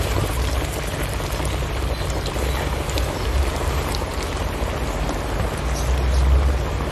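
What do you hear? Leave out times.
Battered chicken tenders deep-frying in hot oil at about 180 °C in a stainless steel pot: a steady sizzle with fine crackling.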